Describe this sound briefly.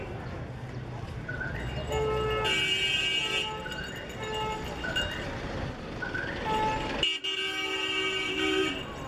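Busy street traffic with vehicle horns honking several times.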